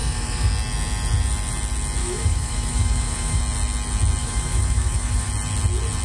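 Tattoo machine buzzing steadily while its needle works ink into the skin.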